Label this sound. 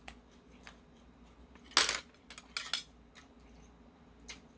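chopsticks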